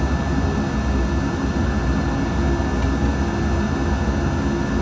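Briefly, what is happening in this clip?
Steady machine hum with a faint high whine held throughout, without breaks or distinct events.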